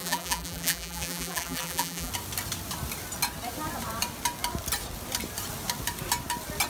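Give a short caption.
Metal spatulas chopping and scraping rice on a hot flat-top griddle.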